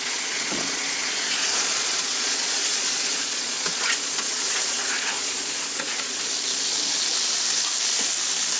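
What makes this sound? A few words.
griddle frying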